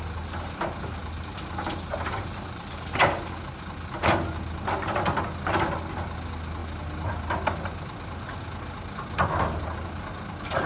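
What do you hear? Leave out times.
A CAT hydraulic excavator's diesel engine running steadily as it loads rock and gravel into a steel dump-truck bed, with repeated sharp clanks and rattles of stone striking the bed.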